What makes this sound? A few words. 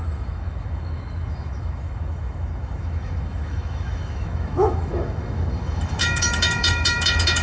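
crossing bell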